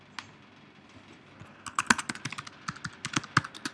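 Typing on a computer keyboard: a quick run of keystrokes starting about two seconds in, after a single click about half a second in.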